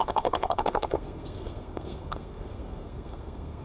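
Small plastic pop-up pot with a few wafter hookbaits and a little liquid glug inside, shaken hard by hand: a quick, even run of rattles lasting about a second.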